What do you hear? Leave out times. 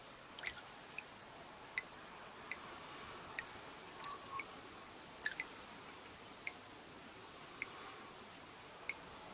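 Diesel fuel dripping and trickling off the old fuel filter element into the pool of fuel in the filter housing while the element drains. Irregular small drips, coming thicker in spells.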